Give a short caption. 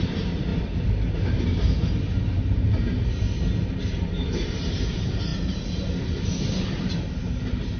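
Double-stack intermodal freight train rolling past: a steady rumble of wheels and cars on the rails, with brief wheel squeals now and then.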